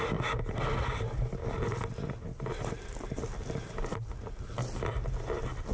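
Footsteps scuffing and crunching along a dirt trail: an uneven run of short scrapes and clicks over a steady low rumble.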